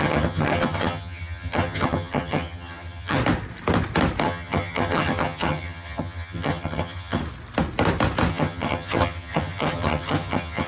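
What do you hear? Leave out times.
Wooden spatula knocking and tapping against a frying pan while stirring cooked Swiss chard, in quick irregular runs of taps with short pauses.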